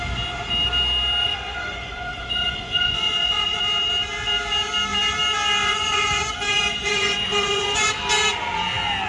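Many car horns honking together in celebration: overlapping steady horn tones starting and stopping, some held for seconds, with a few falling tones near the end.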